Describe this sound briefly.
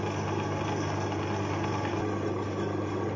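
Electric meat grinder running, its motor humming steadily as the auger forces chocolate bars through the plate.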